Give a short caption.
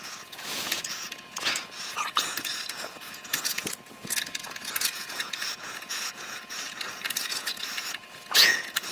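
Hands working cables and plastic power connectors inside an open computer case: irregular small clicks, scrapes and rattles.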